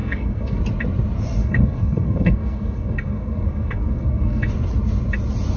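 Tesla turn-signal indicator ticking at an even rate, about three ticks every two seconds, over a low cabin rumble from the slow-moving electric car.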